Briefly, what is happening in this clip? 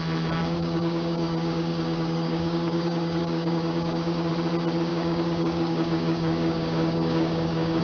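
F450 quadcopter's four electric motors and propellers buzzing steadily while it hovers, the pitch holding level.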